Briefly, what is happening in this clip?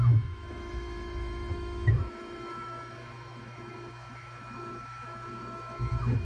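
Horizontal band saw cutting carbon-steel box tubing.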